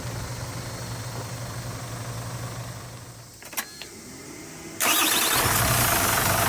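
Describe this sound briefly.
Mitsubishi Fuso Fighter Mignon's 6D17 inline-six diesel idling steadily.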